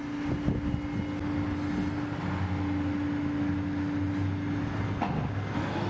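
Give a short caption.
Mobile crane's engine running steadily with a whine while the crane holds a heavy section of tree trunk.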